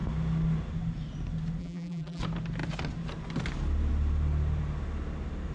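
A motor vehicle's engine running with a steady low hum, with a few sharp clicks about halfway through and a deeper rumble swelling around three and a half seconds in.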